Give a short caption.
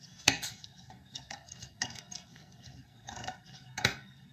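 Metal tailor's shears cutting through fabric: a run of crisp snips and rustling.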